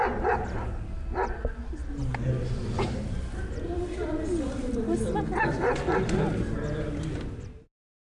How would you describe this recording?
Des hommes discutent dans un café et des ouvriers travaillent le métal avec un marteau dans un atelier de ferronnerie. Son enregistré par Chahine et Loubna.